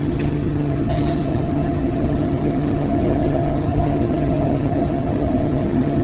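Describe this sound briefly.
A SEPTA Adtranz M4 rapid-transit car running along the track, heard from inside: a steady heavy rumble of wheels and running gear.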